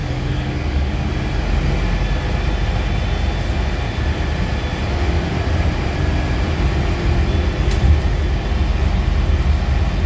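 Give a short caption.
Cabin sound of a Scania Citywide II LF CNG city bus under way: the steady low rumble of its 9-litre five-cylinder gas engine and the road, with a faint high whine that rises and falls in pitch as the bus speeds up and slows.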